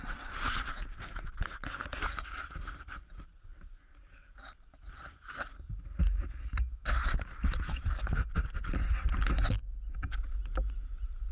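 Wind buffeting an action camera's microphone as a steady low rumble, mixed with rubbing, scraping and knocks from the camera being moved about; the noise eases about nine and a half seconds in.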